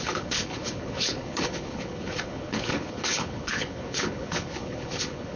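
A deck of tarot cards being shuffled by hand: a quiet run of irregular sharp card snaps and flicks, about two a second.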